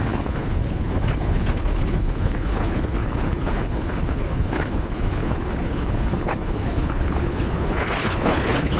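Wind rushing over the microphone of a camera on a moving motorcycle, a loud steady rumble of noise.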